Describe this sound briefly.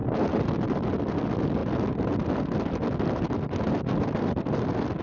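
Wind buffeting the microphone.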